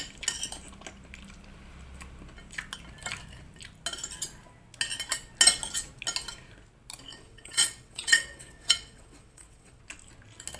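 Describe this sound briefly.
Metal fork and spoon clinking and scraping against a plate as fish meat is picked off the bones, in irregular short clinks.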